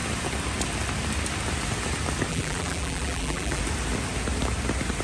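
Heavy rain pouring onto a wet road and pavement: a steady, dense hiss with scattered sharper drop ticks.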